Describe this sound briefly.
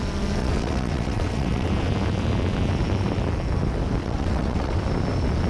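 A drone's propellers and motors whining steadily in flight, mixed with a rushing noise.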